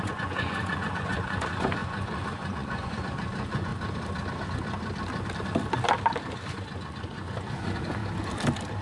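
A small boat's outboard motor idling steadily, holding the boat in place. A few short knocks sound over it.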